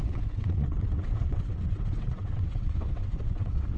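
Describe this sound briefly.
Mountain bike rolling fast down a dirt forest trail: wind buffeting the camera microphone over the rumble of tyres and the rattle of the bike, with a few sharp knocks from bumps in the trail.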